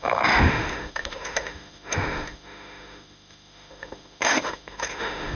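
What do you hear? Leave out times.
A mountain biker breathing hard while riding.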